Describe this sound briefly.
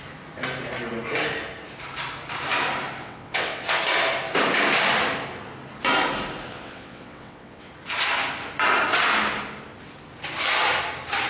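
Stainless steel surgical instruments clinking and clattering against a metal tray as they are picked up and set down: a string of separate, irregularly spaced metallic knocks, each with a short ringing tail.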